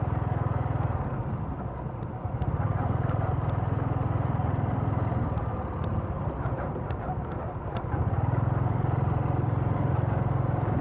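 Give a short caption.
Motorcycle engine running steadily while riding over a rough dirt track.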